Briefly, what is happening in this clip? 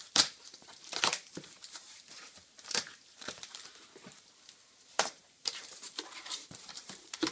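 A cardboard package being opened by hand: tape tearing and cardboard and paper packing rustling and crinkling in irregular bursts, with a few short sharp clicks.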